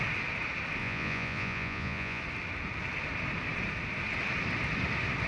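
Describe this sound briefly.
Wind rushing over an action camera's microphone in paraglider flight.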